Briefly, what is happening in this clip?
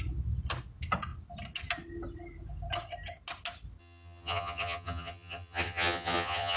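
Ratchet wrench clicking in short runs while a glow plug is unscrewed from a diesel engine's cylinder head, with light metal clinks of the tool against the plug.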